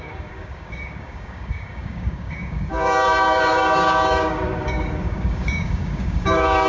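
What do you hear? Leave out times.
CSX freight train's diesel locomotive horn sounding a chord of several tones.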